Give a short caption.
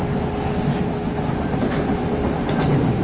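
Interior running sound of a Southeastern Class 465 Networker electric multiple unit travelling at speed: a steady rumble of wheels on rail, with scattered clicks from the wheels passing over rail joints.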